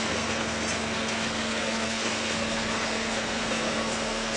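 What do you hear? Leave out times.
Hydraulic baler machinery running in a factory.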